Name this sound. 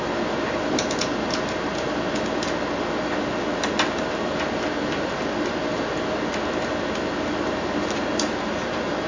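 screwdriver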